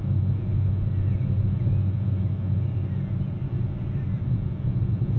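Steady low rumble of outdoor shoreline ambience: surf and wind on the webcam microphone. A few faint high chirps come and go over it.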